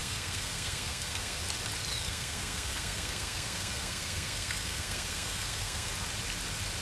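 Steady rain falling on marsh water, a constant hiss flecked with fine drop ticks, over a continuous low rumble.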